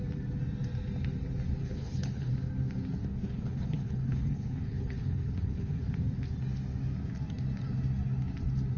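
Outdoor downtown street ambience: a steady low rumble with scattered light clicks above it.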